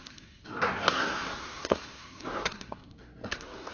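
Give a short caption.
Cardboard and plastic packaging rustling and crinkling as items are lifted out of a box.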